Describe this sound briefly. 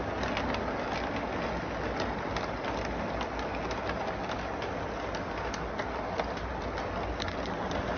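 Electric model train running around a loop of track: a steady whirring noise from the motor and wheels, with frequent small clicks as the cars roll over the rail joints.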